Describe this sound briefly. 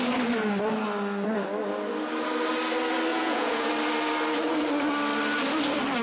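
Sport-prototype race car engine run hard through hairpins.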